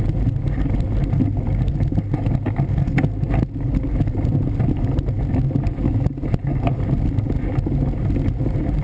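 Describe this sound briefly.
Mountain bike riding a leaf-covered dirt trail, heard from a camera mounted on the bike: a steady low rumble of tyre and wind noise, with scattered short rattles and clicks from the bike over the bumps.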